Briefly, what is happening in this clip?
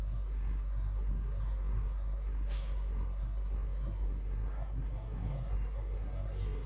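Steady low drone of idling SRT CSR diesel-electric locomotives.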